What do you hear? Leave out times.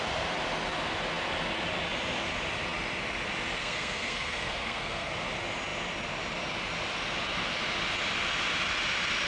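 Jet engines of a Boeing 737 airliner running at taxi power as it taxis past.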